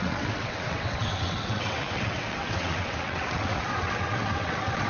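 Many basketballs dribbled at once on a hardwood gym floor: a steady clatter of overlapping bounces with no regular beat.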